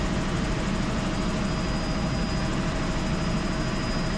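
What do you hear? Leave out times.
Helicopter in flight, its rotor and engine making a loud, steady noise with a few constant whining tones over it.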